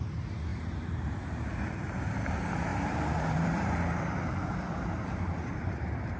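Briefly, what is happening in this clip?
Road traffic noise: a steady low rumble.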